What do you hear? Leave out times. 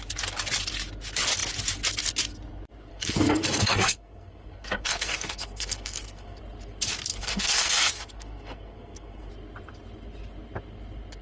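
Baking paper rustling and crinkling in a run of irregular bursts as a filled egg sheet is rolled up in it.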